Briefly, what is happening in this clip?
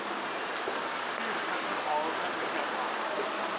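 Water of an indoor decorative fountain running steadily, with faint voices in the background.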